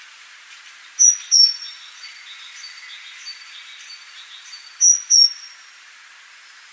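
Great tit singing: two brief snatches of its high, repeated two-note phrase, each snatch about half a second long and the two about four seconds apart, over faint background hiss.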